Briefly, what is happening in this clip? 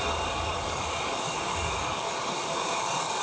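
Jet airliners' engines running as the planes move along the runway and taxiway.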